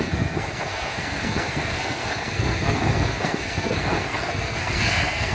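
Wind buffeting the microphone in uneven gusts, over the steady wash of surf breaking on the shore below; the hiss swells briefly about four and a half seconds in.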